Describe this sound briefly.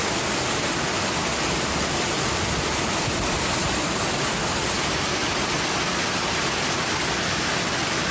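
Water from the Universal globe fountain pouring down its circular stepped tiers: a steady, even rushing of water.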